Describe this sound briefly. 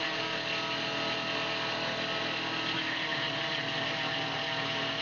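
X2 mini mill running at about 2,500 RPM while a 3/4-inch high-speed steel end mill takes a 0.025-inch-deep, half-inch-wide cut in mild steel. A steady machining noise with several held tones and no breaks, chips spraying from the cut.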